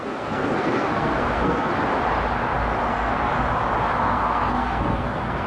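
Distant Airbus A330-200 jet airliner on final approach: a steady rushing jet-engine noise that fades in over the first second, with a faint steady hum mixed in.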